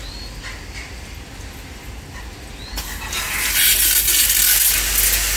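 Micro-sprinklers on a half-inch hose hissing as they spray a fine mist. The hiss starts suddenly about three seconds in, when the washing-machine solenoid valve, switched on remotely through a Sonoff relay, opens and lets mains water through.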